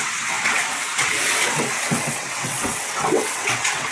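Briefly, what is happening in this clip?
Bath water splashing as a toddler sweeps and slaps it with his hands: a string of short sharp splashes over a steady watery hiss.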